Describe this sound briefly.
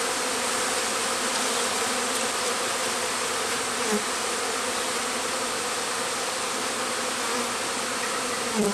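Honeybee swarm buzzing: a dense, steady hum of a disturbed swarm being raked off a tree branch into a hive box, with single bees now and then zipping loudly past the microphone in short rising and falling whines.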